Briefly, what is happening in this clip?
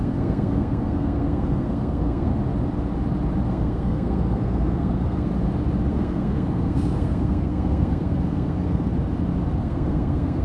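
Orion VII NG hybrid bus standing with its Cummins ISB diesel idling, a steady low rumble.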